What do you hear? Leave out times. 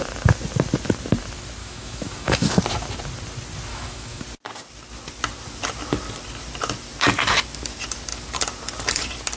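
A hex key clicking and scraping in the small hex set screws of a metal towel bar's base as they are tightened, in scattered small clicks and short scrapes.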